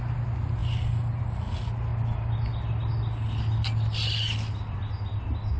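Harsh bird calls, three short ones with the loudest a little after the middle, over a steady low rumble, with one sharp click just before the loudest call.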